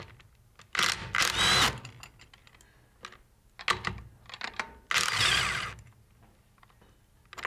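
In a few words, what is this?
impact gun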